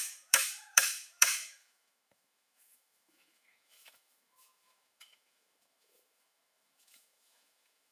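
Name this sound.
bamboo striking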